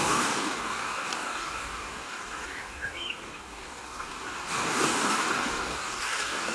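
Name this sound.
ocean waves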